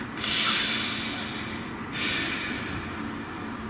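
A man taking slow, deep breaths. One long breath starts about half a second in and stops sharply at about two seconds, then a second, quieter breath follows and fades away.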